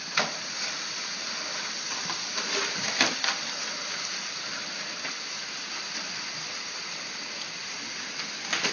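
A faint, steady hiss with a few soft scrapes and taps as a wet ash-and-water paste is smoothed by hand around a wood-fired bread oven's door to seal it.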